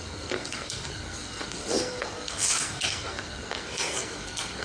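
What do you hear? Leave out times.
Close-up eating sounds: chewing and crunching of food, with chopsticks and utensils clicking against plates and bowls in short, irregular clicks.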